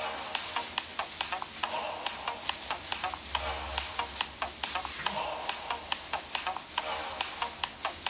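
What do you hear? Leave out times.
A plastic skirt and tinsel garland crinkling and rustling with dance movements.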